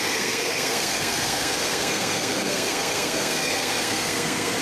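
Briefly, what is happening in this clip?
Plastic hose extrusion line running.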